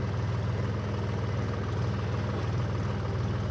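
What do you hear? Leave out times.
HMT 5022 tractor's diesel engine running steadily under way, heard from the driver's seat with a strong low hum.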